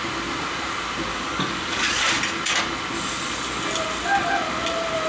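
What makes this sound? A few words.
samovar tap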